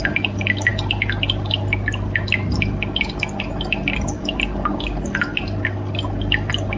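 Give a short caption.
Aquarium water bubbling and dripping in many quick, irregular drops over a steady low hum that drops out now and then.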